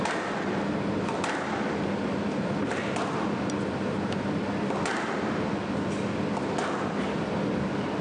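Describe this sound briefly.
Squash rally.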